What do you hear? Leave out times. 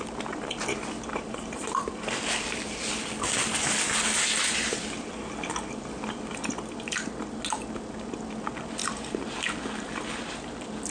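Close-up chewing of spicy instant noodles and a bologna sandwich, picked up by a clip-on mic: scattered wet mouth clicks and smacks.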